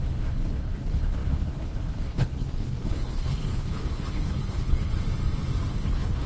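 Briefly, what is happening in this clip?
Steady low rumble of tyres on a dirt road and wind, heard inside the cabin of a car coasting at about 30 km/h without engine power.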